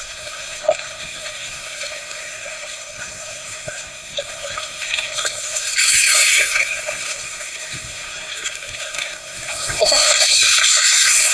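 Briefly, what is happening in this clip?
Underwater recording from an action camera in the sea.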